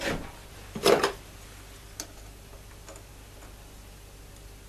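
Two short handling scrapes, then a few light metallic ticks, as stacked feeler gauge blades and a depth gauge tool are fitted against the cutters of a chainsaw chain to check the depth gauge setting.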